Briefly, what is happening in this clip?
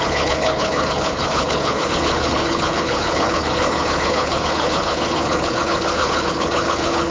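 Skid steer engine running steadily while powering a hydraulic sickle bar mower.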